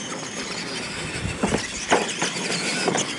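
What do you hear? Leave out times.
Electric radio-controlled monster trucks racing over dirt: a high motor and gear whine that rises and falls with the throttle, with a few sharp thumps as the trucks hit and land off jumps.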